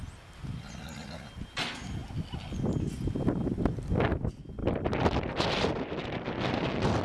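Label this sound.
horse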